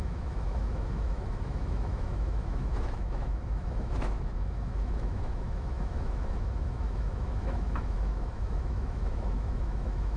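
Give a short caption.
A car driving along a city street: a steady low rumble of road and engine noise.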